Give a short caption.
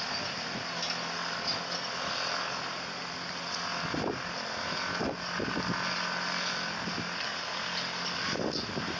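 Wind buffeting the microphone in irregular gusts, over a low steady hum from an outboard-powered inflatable boat.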